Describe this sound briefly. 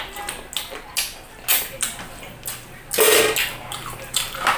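Close-up mouth sounds of a person eating chicken and rice by hand: wet chewing and lip-smacking in an irregular string of short clicks and squelches.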